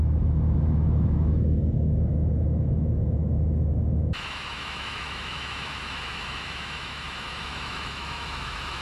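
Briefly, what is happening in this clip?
Light aircraft's piston engine and propeller droning steadily in cruise, with wind rushing over an outside-mounted camera.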